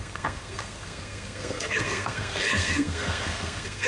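Soft rustling of paper slips being handled, with a few small clicks and one louder rustle near the end.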